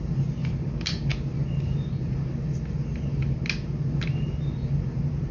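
Stoeger STR9S pistol being handled, giving a handful of short, sharp clicks from the slide and parts, the sharpest about a second in, over a steady low hum.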